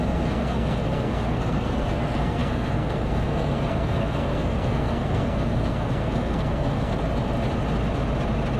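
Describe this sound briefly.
Massey Ferguson 86 combine harvester at work, its engine and threshing machinery making a steady, loud drone heard from the driver's seat.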